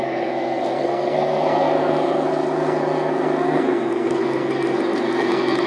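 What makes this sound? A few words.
electric motor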